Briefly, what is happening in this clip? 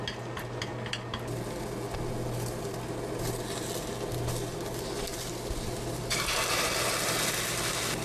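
Food frying in a pan, sizzling, with a utensil stirring and clinking against it.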